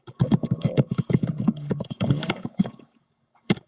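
Typing on a computer keyboard: a quick, uneven run of key clicks lasting about two and a half seconds, then a single click near the end.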